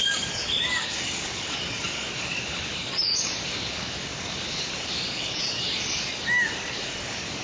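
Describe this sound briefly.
Many high-pitched animal chirps, whistles and short trills over a steady background hiss.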